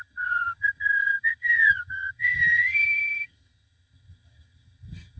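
A person whistling a simple tune: a string of clear held notes, some gliding down or up, that stops about three seconds in. A low rumbling noise runs underneath.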